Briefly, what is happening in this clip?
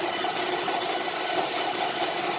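Horizontal band sawmill running steadily, its blade sawing through thick wooden boards with a continuous rasping machine noise.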